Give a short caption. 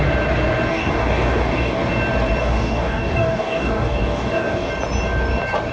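Light-rail train running at a grade crossing: a steady low rumble with several steady high tones.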